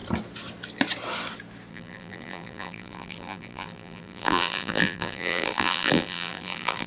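Stack of trading cards being handled and flipped through by hand: faint sliding and light clicks of card against card, with a few sharper clicks and scrapes in the second half.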